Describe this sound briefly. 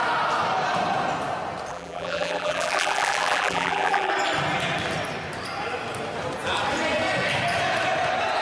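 Futsal ball kicked and bouncing on a wooden sports-hall floor, with players' and spectators' voices echoing in the large hall.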